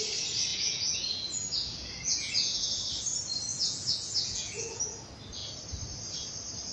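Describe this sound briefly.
Dawn chorus of many small songbirds.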